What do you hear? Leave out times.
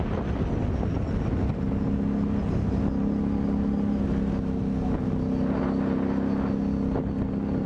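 Can-Am Renegade 850 XXC quad's Rotax V-twin running through a Yoshimura exhaust while riding.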